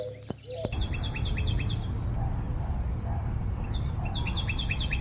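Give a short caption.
Songbirds chirping and calling, with runs of low repeated cooing notes.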